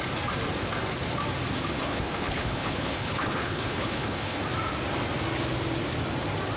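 Steady outdoor wind noise, a rustling hiss of wind through the hanging cloth and palm fronds, with a few faint short chirps here and there.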